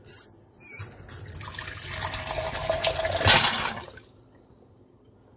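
Water from a reverse osmosis drinking-water faucet gushing into a glass measuring cup. It builds for about three seconds, then stops fairly sharply, after a few short squeaks and clicks near the start. This is the first flush on line pressure through freshly replaced RO filters, a short burst that blasted out.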